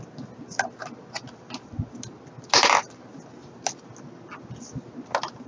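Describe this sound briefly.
Cardboard display cards and small plastic stand pieces from a toy package being handled and fitted together on a desk: scattered light clicks and taps.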